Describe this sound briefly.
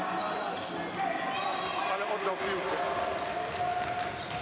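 Basketball game on an indoor court: the ball bouncing, sneakers squeaking on the floor in short high chirps, and players' shouts, all echoing in a large sports hall.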